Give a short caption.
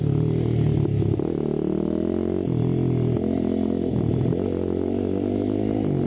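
Pit bike engine running under way, revving up and down as the throttle is worked.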